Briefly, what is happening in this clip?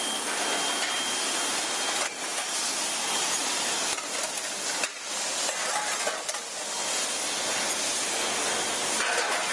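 Dolphin DS-series slide conveyor dishwasher running: a steady hiss of spraying water, with dishes clattering and knocking now and then.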